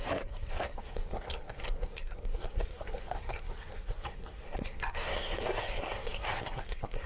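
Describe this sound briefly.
Close-miked eating sounds: wet chewing, smacking and biting into steamed chicken, a run of short sharp clicks.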